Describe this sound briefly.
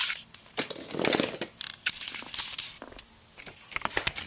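Handling noise: scattered clicks, knocks and rustling.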